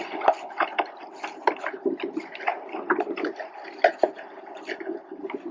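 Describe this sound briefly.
Water splashing and lapping in an irregular run of small splashes and clicks, with no steady rhythm.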